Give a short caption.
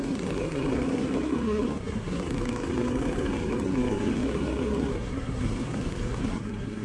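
Harley-Davidson V-twin motorcycle engine under way, heard through a helmet-mounted lavalier mic.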